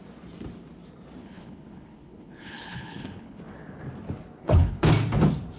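Small basketball hitting a Pop-A-Shot style mini hoop's backboard and rim: three loud bangs in quick succession about four and a half seconds in, after a quiet stretch.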